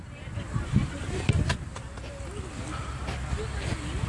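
A football kicked on an artificial-turf pitch: one sharp thud about one and a half seconds in, with a couple of softer knocks around it and faint distant voices.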